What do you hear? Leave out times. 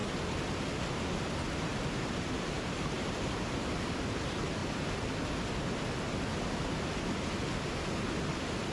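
Mountain headwater stream rushing, a loud, steady wash of running water.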